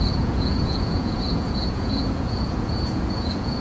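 Crickets chirping steadily, about three short high chirps a second, over a low, even background rumble.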